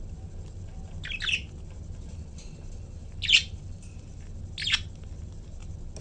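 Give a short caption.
Budgerigars chirping.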